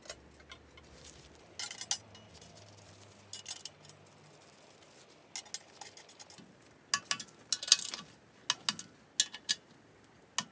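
Hand tools and metal engine parts clinking and clicking: scattered sharp metal-on-metal knocks, busiest in the second half.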